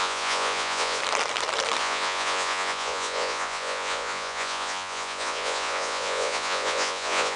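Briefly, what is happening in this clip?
Steady rain falling, with many individual drops pattering close by on hard surfaces.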